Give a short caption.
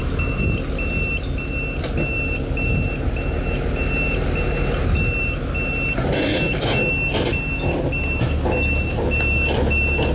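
Renault truck's diesel engine running low as the truck manoeuvres.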